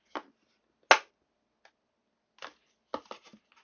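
Snap-lock plastic storage container being closed: the lid pressed on and its plastic latches clicking shut. Several separate sharp plastic clicks, the loudest about a second in and a quick cluster near the end.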